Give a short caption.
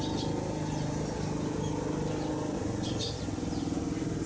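Mother cat purring softly and steadily while her kittens nurse.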